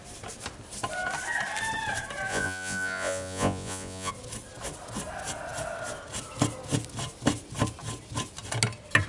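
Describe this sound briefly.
Clicks and knocks of hard plastic and metal as the control box of an old electric fan is taken apart by hand.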